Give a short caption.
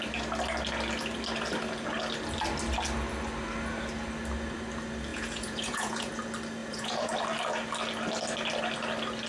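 Thin stream from a bathroom faucet running into a porcelain sink, splashing unevenly as a cat paws at the stream, with a steady low hum underneath.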